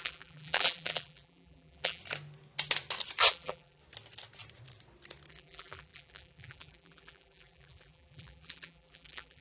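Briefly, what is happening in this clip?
Packing material crinkling and crackling as it is handled while stones are wrapped, with irregular sharp crackles and rustles, the loudest a handful of spaced-out sharp crackles.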